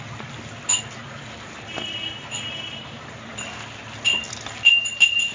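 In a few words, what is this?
mixing bowl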